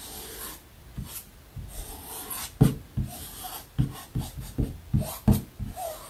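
Fingers rubbing and pressing a sticky screen-printing transfer down onto a board to smooth out air bubbles: faint, irregular short rubbing strokes and light taps.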